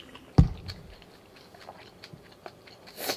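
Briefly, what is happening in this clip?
People chewing food close to the microphone: soft wet mouth clicks.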